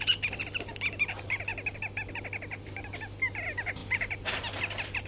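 Six-week-old ferret kit giving a fast run of short high chirps, several a second, while held in a hand.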